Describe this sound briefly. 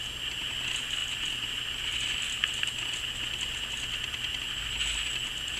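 LEGO Mindstorms NXT servo motors and their plastic gear trains whirring as they drive the two wheels of a self-balancing NXTway robot back and forth in constant small corrections to keep it upright.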